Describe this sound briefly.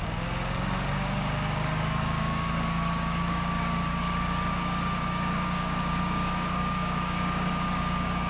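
Honeywell home standby generator's engine starting on manual for its first run after an oil change.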